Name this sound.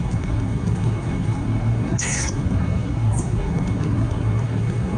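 marmoset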